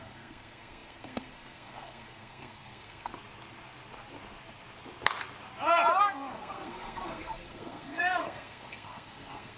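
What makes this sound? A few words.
people shouting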